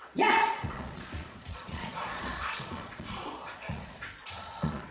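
A pit-mix dog gives one short, loud bark about half a second in, then scuffles during a tug game, with paws and the toy knocking on the concrete floor.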